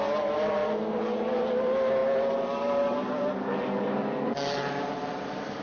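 Nissan Skyline GT-R race cars running at high revs, their engine note climbing slowly in pitch. About four and a half seconds in it switches abruptly to another, closer engine note.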